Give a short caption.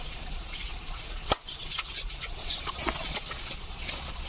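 Steady rush of flowing water.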